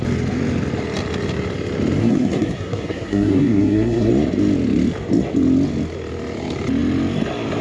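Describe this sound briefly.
Beta X Trainer 300 two-stroke dirt bike engine revving up and down in low gear over rocks and roots, the clutch being slipped to keep the power smooth and the tire from spinning.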